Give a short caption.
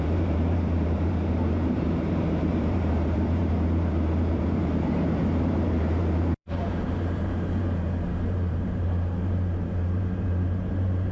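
De Havilland Canada DHC-6 Twin Otter's Pratt & Whitney PT6A turboprop engines and propellers droning steadily, heard from inside the cabin in flight.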